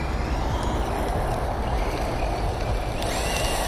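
Brushless electric motor of a VKAR SCTX10 V2 1/10 RC short-course truck driving across a dirt infield, its thin whine coming and going, under a steady rumble of wind on the microphone.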